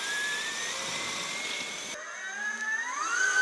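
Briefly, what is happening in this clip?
A helicopter running close by.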